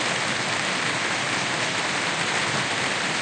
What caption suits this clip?
Slight EQ (2 DB highs and Low Cut).